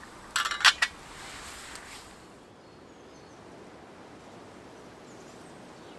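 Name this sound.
camp stove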